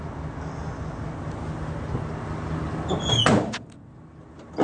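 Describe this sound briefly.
A cargo door on a Chevy Express van being shut.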